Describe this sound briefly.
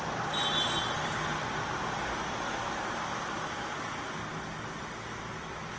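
Steady road traffic noise, with cars and engines running past and the sound swelling and easing as vehicles go by.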